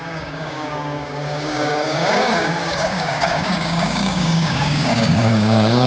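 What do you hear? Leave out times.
Rally cars at full stage pace.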